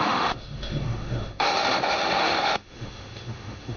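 A drink sucked noisily up through a drinking straw: two long rasping slurps of about a second each, the second starting about a second after the first ends.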